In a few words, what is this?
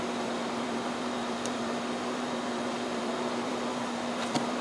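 machinery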